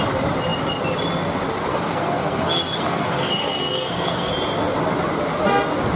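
Street traffic on a wet road: a steady hiss of rain and passing vehicles, with short high-pitched horn toots early on and a longer toot about two and a half to four and a half seconds in.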